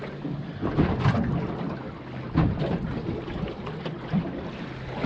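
Wind buffeting the microphone and choppy water slapping against the hull of a small fishing boat, with a few sudden knocks and a steady low hum underneath.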